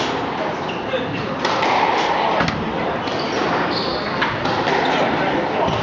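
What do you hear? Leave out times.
A squash rally: the ball cracks off the rackets and slaps against the court walls many times, with short high squeaks from the players' shoes on the wooden floor, all echoing in the court.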